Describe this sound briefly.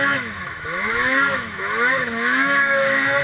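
Snowmobile engine under load climbing through snow, revving up and down again and again.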